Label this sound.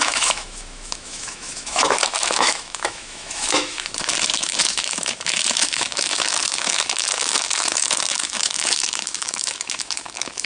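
plastic bag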